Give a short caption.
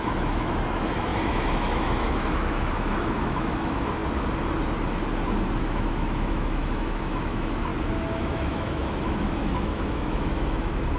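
Steady road traffic noise.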